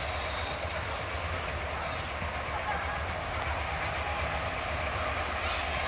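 Freight train with G22UB diesel locomotives approaching from a distance: a steady low rumble.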